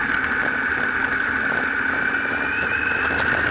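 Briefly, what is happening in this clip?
Motorcycle engine running while riding, its pitch rising and falling with the throttle through the bends, under a steady high whine.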